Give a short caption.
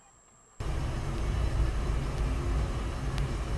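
Dashcam recording of a car on the move.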